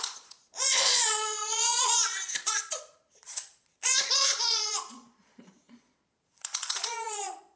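A baby laughing in about five bouts, each a quick run of high-pitched laughs, with short pauses between.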